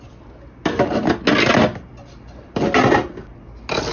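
3D-printed plastic pieces knocking and scraping as they are packed into a clear plastic storage box full of other prints: three bursts of clatter, the first lasting about a second, a short one about three seconds in, and another near the end.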